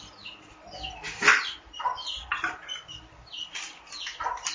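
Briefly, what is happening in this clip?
Small birds chirping again and again, short high chirps that fall in pitch.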